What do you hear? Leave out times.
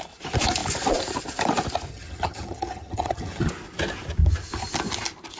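Wrapping being torn and crinkled off a cardboard trading-card box.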